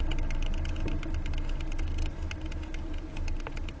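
Car driving slowly, heard from inside the cabin: a steady low engine and tyre rumble with many irregular light clicks and rattles over it.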